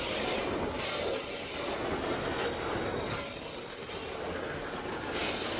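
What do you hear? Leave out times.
Loaded wagons of a Babaranjang coal train rolling slowly past, a steady rumble and rattle of wheels on rail with brief high-pitched wheel squeals now and then.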